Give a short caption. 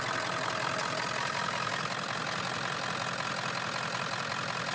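A 1997 Ford F450's 7.3-liter Power Stroke turbo-diesel V8 idling steadily.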